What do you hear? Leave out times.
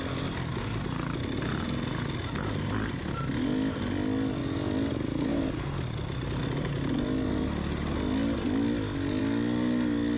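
Enduro dirt bike engine revving up and down under throttle.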